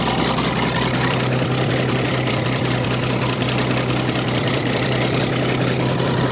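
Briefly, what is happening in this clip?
Bulldozer engine running steadily, heard from the operator's seat, with a strong low hum.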